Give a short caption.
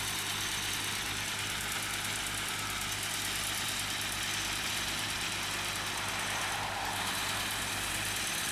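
Heavy diesel equipment at a dirt-screening site running steadily: a Cat 311D excavator's engine working as it feeds a screener, a constant low engine hum under a rattly hiss.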